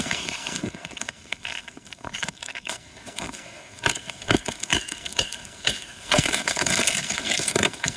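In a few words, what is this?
knife chopping wood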